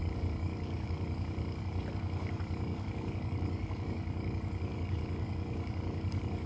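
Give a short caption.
Steady low mechanical hum of a running motor or engine, with a fast even pulse underneath and no change in pitch.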